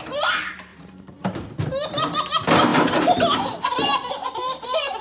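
Hearty laughter, with a toddler crying and whining.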